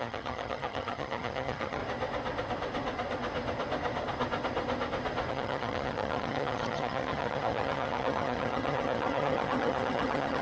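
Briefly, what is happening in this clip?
Narrow-gauge steam locomotive working a train, approaching and growing steadily louder, with a fast regular pulsing in its sound.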